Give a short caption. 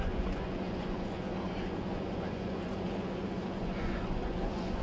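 Wind rumbling on the microphone over a steady low hum, with faint scattered voices from a gathered crowd.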